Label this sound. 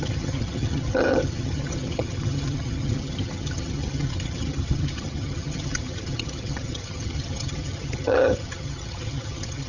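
grunt call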